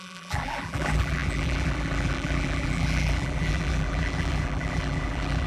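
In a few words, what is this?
diesel engine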